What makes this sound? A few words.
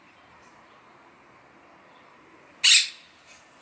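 parakeet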